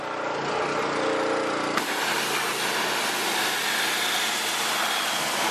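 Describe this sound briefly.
Pressure washer running, its wand's jet blasting water onto a car wheel and tyre to rinse off degreaser.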